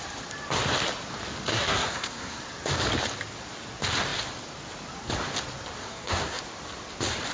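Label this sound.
footsteps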